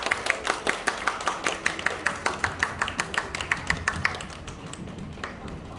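Audience clapping together in a steady quick rhythm, about five claps a second, stopping about three and a half seconds in, leaving a low room murmur.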